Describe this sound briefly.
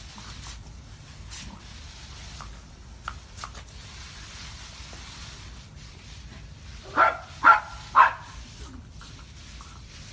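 Steady hiss of a garden hose spraying water, with scattered small clicks.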